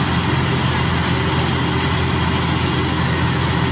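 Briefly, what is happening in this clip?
GreenStar crawler combine harvester running steadily as it harvests rice, its engine and threshing machinery making a constant hum.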